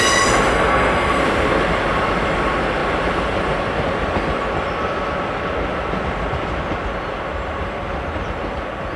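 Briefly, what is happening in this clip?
A diesel multiple unit passenger train passes close and pulls away around a curve.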